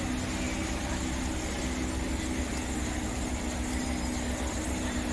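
Porsche 911 GT3 flat-six engine running at low revs as the car creeps away at walking pace: a steady, even engine note with no revving.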